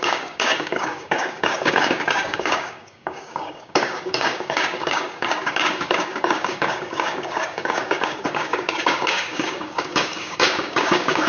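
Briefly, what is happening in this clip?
Wooden spatula stirring thick, cooked besan batter fast in a non-stick saucepan: rapid scraping and tapping against the pan.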